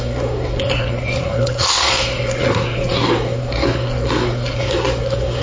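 A person eating grilled chicken by hand, close to the microphone: one louder bite a little over one and a half seconds in, then steady chewing, over a constant background hum.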